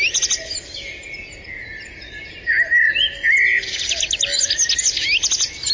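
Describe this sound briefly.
Wild birds singing and chirping.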